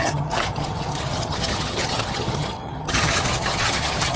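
Cardboard packaging clicking and sliding as the tray comes out of a toy box, then thin tissue paper crinkling as an action figure is unwrapped, loudest from about three seconds in.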